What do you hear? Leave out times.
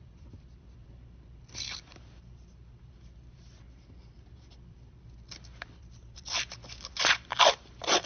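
Paper coin wrapper being torn off a roll of pennies.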